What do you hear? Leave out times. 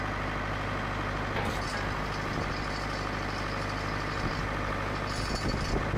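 John Deere 970 tractor's three-cylinder diesel engine running steadily while the backhoe's hydraulics swing the boom and work the bucket.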